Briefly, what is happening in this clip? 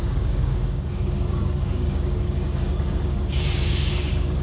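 Cabin sound of a Renault PR100.3 bus's 9.8-litre six-cylinder turbodiesel running steadily.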